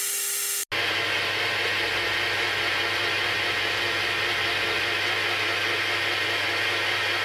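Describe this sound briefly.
Milling machine running as an end mill cuts a key slot in a steel arbor: a steady whine with a few held tones over the hiss of cutting.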